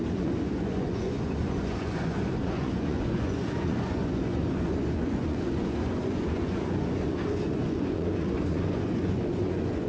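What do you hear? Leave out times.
Freight train hopper cars rolling past at close range: a steady rumble of steel wheels on rail, with repeated clacks over the rail joints.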